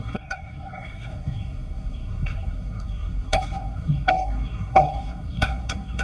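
Repeated clinks of hard objects, each ringing briefly, coming irregularly about ten times, the loudest about four and a half seconds in.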